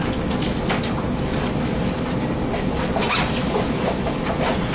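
Several short scratchy rustles, a few irregular ones over about five seconds, over a steady low room hum with a faint constant tone.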